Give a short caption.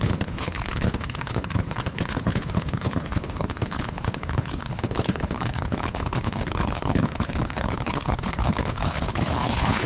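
Fireworks barrage (vedikettu) going off in a rapid, unbroken run of bangs and crackling.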